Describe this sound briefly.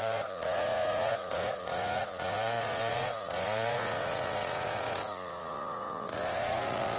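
Two-stroke chainsaw running steadily.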